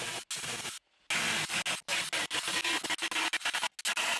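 Pneumatic air saw cutting through the sheet-steel transmission tunnel floor, running in short stop-start spurts with abrupt cut-outs. It is a frustrating tool that keeps stuttering even though it has been oiled several times.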